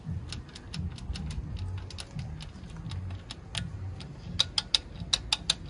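Irregular light clicks and ticks, a cluster of them near the end, as the loose oil pump chain and its sprocket on a VW 1.2 TSI CBZA engine are moved by hand, over a low rumble. The slack in the chain is what let it rattle.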